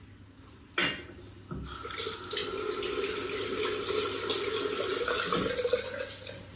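Water running from a tap into a bathroom sink for about four seconds, then fading out. It follows a single sharp knock about half a second in.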